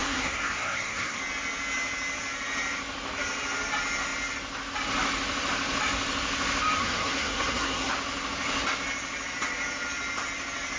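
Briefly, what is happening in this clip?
Gravity-feed compressed-air spray gun hissing in bursts as paint is sprayed through a stencil, over a steady low hum.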